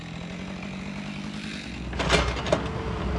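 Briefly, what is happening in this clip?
Gas chainsaw cutting firewood at full throttle, its pitch wavering under load.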